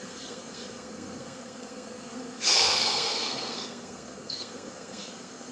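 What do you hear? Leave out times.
Honeybees of a freshly transferred colony flying around their new hive and regrouping into it: a steady buzzing hum.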